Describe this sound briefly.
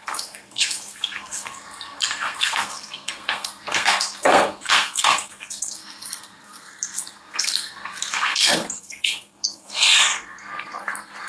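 Wet, irregular squelching and smacking of eating by hand: fingers squeezing and mixing rice with dal and curry on the plates, with chewing and lip smacks.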